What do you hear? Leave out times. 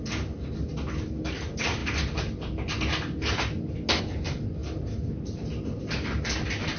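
Plastic and cardboard product packaging being opened by hand: irregular crinkling, rustling and small ticks.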